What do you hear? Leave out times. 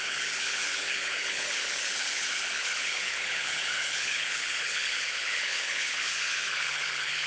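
Pressure washer running with a snow foam lance, spraying a steady, gently wavering hiss of foam onto car bodywork, with a steady machine hum underneath.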